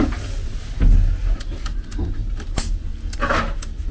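Several sharp clicks and knocks, the loudest about a second in and just before three seconds, over a steady low hum.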